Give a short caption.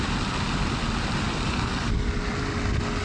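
Wind rumbling and buffeting on the microphone.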